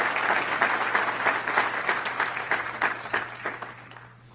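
An audience applauding, the clapping thinning out and dying away over about four seconds.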